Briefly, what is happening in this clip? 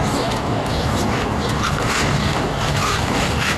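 Micro bully dogs making short, scattered dog noises as they wrestle in play.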